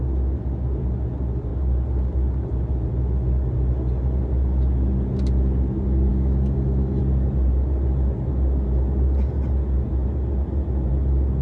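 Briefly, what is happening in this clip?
Turboprop airliner taxiing, heard from inside the cabin as a steady low engine drone with several held low tones.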